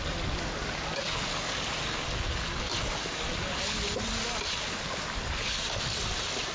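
Onion-tomato masala frying in oil in a metal kadai over a wood fire, with a steady sizzle. A metal spoon stirring it scrapes and clinks against the pan a few times.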